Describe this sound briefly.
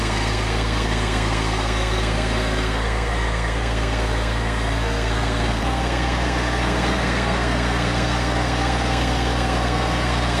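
An engine running steadily at a constant speed, with a deep hum.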